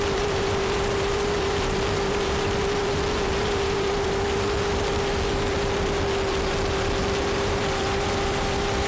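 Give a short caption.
Stock car's V8 engine running flat out at one steady, unchanging pitch, heard from inside the cockpit as a loud drone with rushing wind and road roar.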